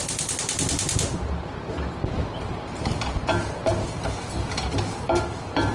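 A gas stove's burner igniter clicking rapidly, about a dozen clicks in one second near the start. After that, a wooden spatula scraping and tapping in a stainless steel pan as split moong dal is stirred while it dry-roasts.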